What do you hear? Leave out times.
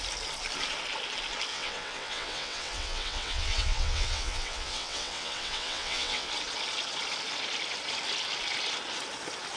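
Steady rush of water running throughout.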